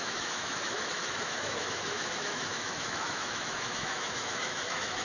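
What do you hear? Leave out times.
Steady rush of water running into a koi pond.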